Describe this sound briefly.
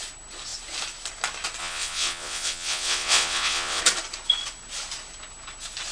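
Paper rustling and shuffling in irregular flurries as stacks of letters, envelopes and cards are handled and sorted by hand.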